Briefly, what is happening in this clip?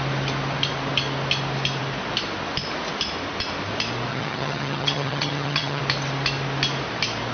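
Hammer blows on metal tent pegs.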